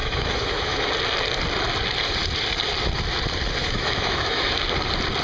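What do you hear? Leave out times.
A steady rush of wind buffeting the microphone over the rumble of wheels rolling on asphalt during a fast downhill run.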